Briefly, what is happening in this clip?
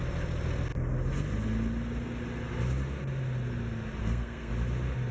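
Diesel engine of a Massey Ferguson 1102 (Eicher 3105) tractor heard from inside its cab.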